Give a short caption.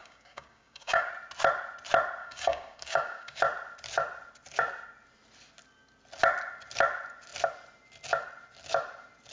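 Chef's knife chopping cabbage leaves on a cutting board.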